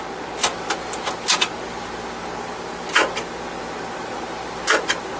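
Front-panel controls of a Tektronix 465 oscilloscope being switched: a handful of sharp, short clicks at irregular intervals, several followed by a softer second click.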